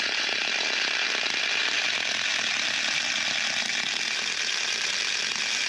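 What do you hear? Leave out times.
Hot Wheels RC Cybertruck, a 1/64-scale remote-control toy car, spinning in circles on a wood floor, its tiny electric drive motor and gears running steadily at full speed.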